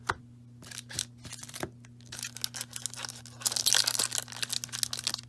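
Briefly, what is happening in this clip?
Foil wrapper of a 1994 Fleer Ultra football card pack being torn open by hand, crinkling and ripping in bursts.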